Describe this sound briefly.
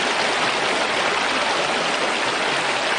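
Shallow stream flowing over rocks: a steady, even rush of water.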